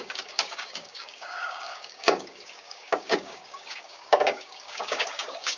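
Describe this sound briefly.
Water splashing and trickling, broken by irregular sharp knocks and wet slaps as freshly caught fish are handled and bled on the deck with a knife.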